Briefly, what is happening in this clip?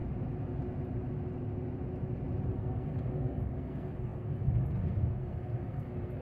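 Inside a semi-trailer truck's cab on the move: steady engine drone and road rumble.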